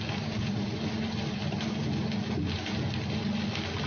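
A steady low motor hum with a few faint light clicks.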